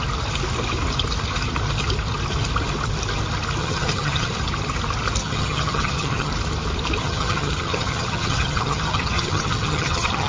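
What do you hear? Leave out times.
A steady hiss.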